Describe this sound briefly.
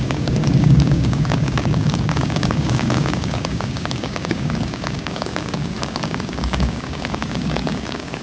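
Steady rain patter with thunder rumbling low underneath.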